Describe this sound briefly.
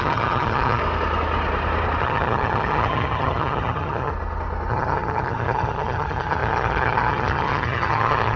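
Adventure motorcycle's engine running as the bike is ridden slowly along a muddy track, with a steady deep rumble of wind on the microphone.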